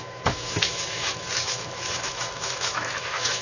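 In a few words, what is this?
plastic film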